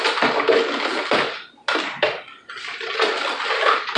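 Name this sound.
stirring spoon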